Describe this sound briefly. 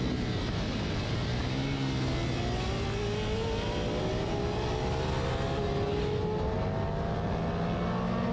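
Ducati Monster 659's air-cooled L-twin engine at racing speed from on board, revving up through the gears again and again.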